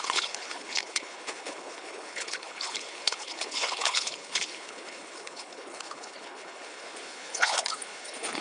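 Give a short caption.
Steady rush of river water, broken by repeated sudden splashes and sloshing as a hooked trout is handled in a landing net at the water's surface.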